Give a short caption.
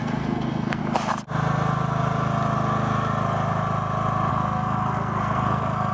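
Craftsman riding lawn tractor with a hydrostatic transmission, its engine running steadily as it is driven through snow and mud.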